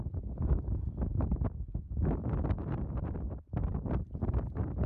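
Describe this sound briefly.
Wind buffeting the microphone: a loud, low rumbling noise that swells and drops irregularly in gusts.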